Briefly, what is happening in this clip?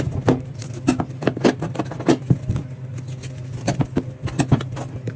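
Knife cutting a bone-in dry-aged ribeye on a cutting board.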